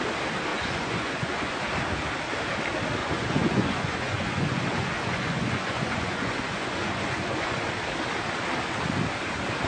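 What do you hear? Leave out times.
Steady rush of running water, like a waterfall spilling into a pool.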